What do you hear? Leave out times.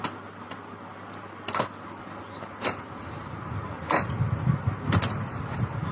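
A hair straightener's cardboard box and plastic packaging being opened and handled: scattered sharp clicks and taps.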